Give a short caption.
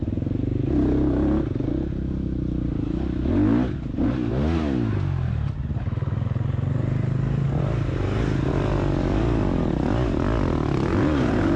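Four-stroke dirt bike engine, a Husqvarna FX 350, revving up and down without a break as it is ridden through a race course.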